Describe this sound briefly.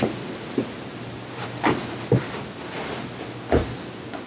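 Scattered light knocks and rustles from a person moving about close to the microphone.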